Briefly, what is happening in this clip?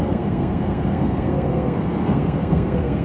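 Nankai Koya Line electric train (set 6510F) running on the rails.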